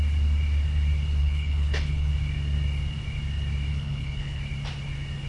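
Steady low background hum with a thin, steady high-pitched tone above it, and two faint clicks, one midway and one near the end.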